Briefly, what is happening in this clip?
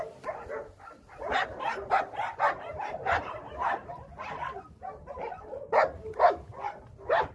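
Shelter dogs barking in the kennels: many short barks in quick runs, with a few brief lulls.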